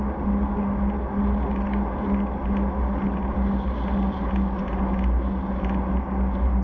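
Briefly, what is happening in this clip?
Steady rumble of wind and tyre noise on a bicycle-mounted camera riding along a tarmac street, with a steady low hum underneath.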